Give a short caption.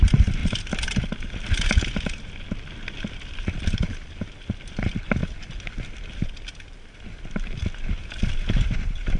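Mountain bike riding fast down a dirt singletrack: tyres rolling over the trail, with constant rattling and sharp knocks as the bike hits bumps, and wind rumbling on the microphone.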